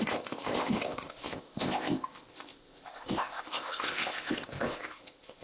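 Hollow plastic nesting egg being twisted and pulled apart by hand, its shells clicking, knocking and scraping against each other and the smaller egg inside, with a sharp knock every second or so.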